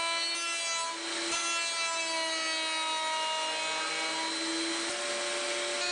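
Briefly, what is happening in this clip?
Router spinning a bearing-guided pattern bit in a router table.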